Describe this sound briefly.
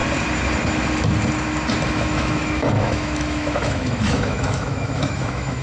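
Mack GU garbage truck's diesel engine running steadily at the back of its Leach rear-loader.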